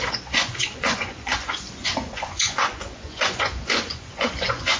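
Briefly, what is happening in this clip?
A person eating Indomie mi goreng noodles from a glass bowl: wet chewing and mouth clicks, chopsticks tapping the glass, and several drawn-out slurps.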